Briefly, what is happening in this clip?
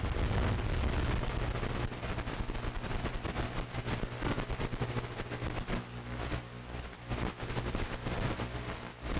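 Onboard sound of a radio-controlled model car driving across a hard hall floor.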